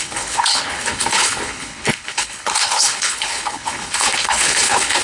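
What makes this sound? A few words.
plastic bag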